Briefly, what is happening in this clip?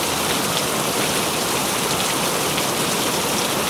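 Heavy rain falling in a steady, even hiss, with scattered faint ticks of single drops.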